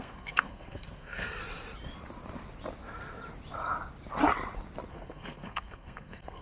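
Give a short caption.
A person eating by hand: soft chewing and mouth smacks, with small clicks and squelches from fingers working rice and pork.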